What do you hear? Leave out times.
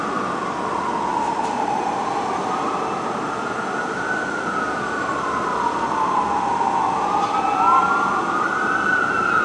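Fire truck sirens wailing in slow rising and falling sweeps, with two sirens overlapping out of step.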